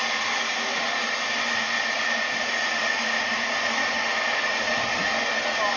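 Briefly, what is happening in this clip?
Narrow-gauge steam tank locomotive Taliesin (Ffestiniog Railway) rolling slowly in with its train, the wheel rumble and knocks fading as it comes to a stand, leaving a steady hiss of steam.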